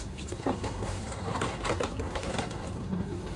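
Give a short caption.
Scattered light clicks, taps and crinkles of takeaway food packaging and containers being handled, about a dozen short sounds at an uneven pace.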